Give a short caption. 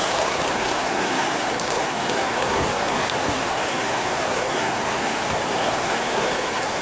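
Steady faint rush of a flowing stream.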